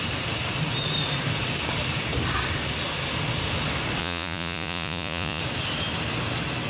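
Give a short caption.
Steady sizzling of squash-blossom filling and tortillas frying on a hot comal over a wood-fired stove, with a low rumble underneath.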